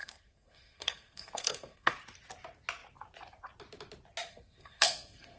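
Fingers tapping and clicking on an HP laptop's keyboard and touchpad: a run of short, irregular taps, the loudest about four and a half seconds in.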